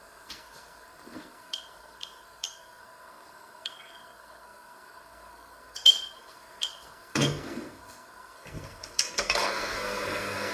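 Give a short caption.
Scattered light knocks and clinks.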